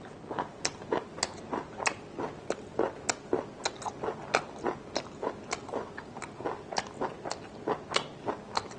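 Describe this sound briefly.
Close-miked chewing of chewy sea snail meat.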